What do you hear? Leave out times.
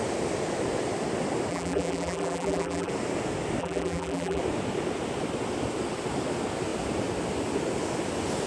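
Heavy pre-storm surf breaking and washing up the beach in a steady, continuous rush, with some wind on the microphone.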